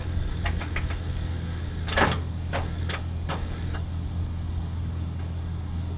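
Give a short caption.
Steady low engine hum.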